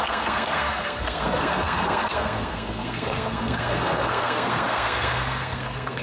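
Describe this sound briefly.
Knife scaling and cleaning a weakfish.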